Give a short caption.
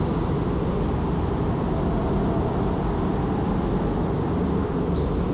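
Go-kart running at speed around a track, heard from on board: a steady loud rush of motor, tyre and wind noise.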